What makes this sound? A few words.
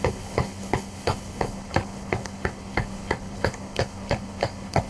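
slime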